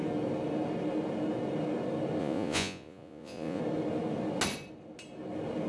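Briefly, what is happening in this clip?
Hammer blows on a handled punch driving the eye into a red-hot steel hammer head on the anvil.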